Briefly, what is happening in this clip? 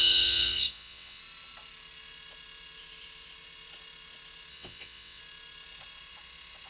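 CUTTERMASTER CM-01P tool and cutter grinder running with a steady high-pitched whine of several tones over a low hum.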